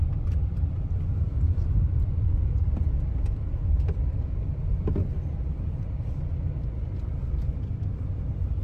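Car running at low speed, heard inside the cabin: a steady low rumble of engine and tyres as it pulls into a parking area.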